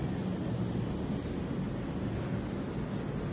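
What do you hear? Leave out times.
Steady low rumble of distant city traffic, an even hum with no distinct events.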